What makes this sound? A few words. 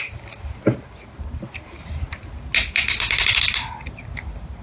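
toy launcher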